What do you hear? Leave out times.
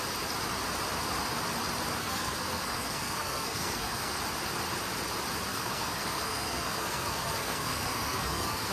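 Heavy thunderstorm rain pouring down on trees and ground: a continuous, even hiss that holds steady throughout.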